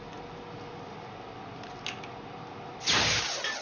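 A low, steady background hum, then about three seconds in a short, loud hiss that dies away within a second.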